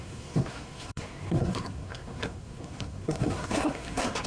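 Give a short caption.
A cardboard box being opened and handled: flaps rustling and scraping, with scattered light knocks.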